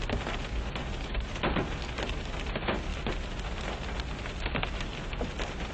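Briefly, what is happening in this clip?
Rain falling on a car's roof and windshield, heard from inside the car: a steady hiss with scattered sharper taps of single drops.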